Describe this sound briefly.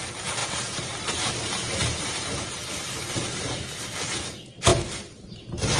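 Thin plastic bag of frozen strawberries rustling and crinkling as its neck is twisted and knotted.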